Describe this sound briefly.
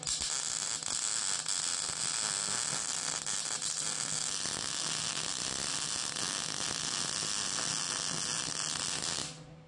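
Wire-feed welder laying beads on a steel frame.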